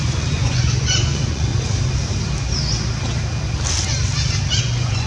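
A few short, high-pitched animal calls, some bending in pitch, scattered over a steady low rumble.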